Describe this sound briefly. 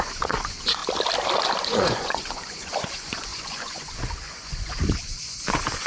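Shallow water splashing and lapping at a pebble shore as a hand rinses in it, with scattered sharp clicks and knocks.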